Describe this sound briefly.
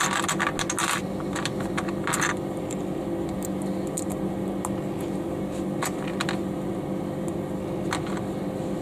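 Small plastic LEGO bricks clicking and clattering as they are handled.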